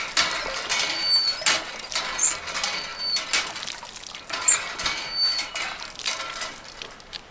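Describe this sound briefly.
Hand-operated well pump being worked: the handle and pump mechanism give a high squeak and clank with each stroke, repeating again and again, while water splashes from the spout into a plastic bottle.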